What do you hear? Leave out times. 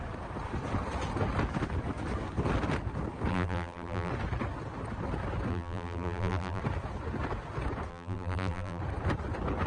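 Wind buffeting the microphone held out of a moving passenger coach's window, over the steady rumble of the Indian Railways train running along the track.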